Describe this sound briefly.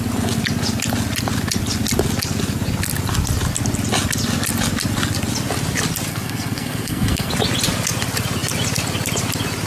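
Close-up chewing of cooked wasp larvae and pupae.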